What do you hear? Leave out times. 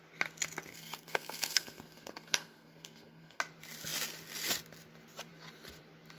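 Plastic trading card pack wrapper crinkling in the hands.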